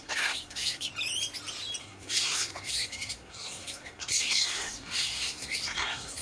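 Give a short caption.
A group of birds chirping and squawking nonstop, many short high-pitched calls overlapping, with a faint low hum underneath.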